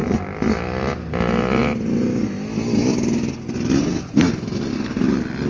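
Motocross bike engines heard across the track, revving up and falling back in pitch as the riders accelerate and back off.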